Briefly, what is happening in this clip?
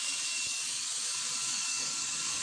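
Power drill spinning a fiberglass rod and rotary brush inside a flexible foil dryer vent duct.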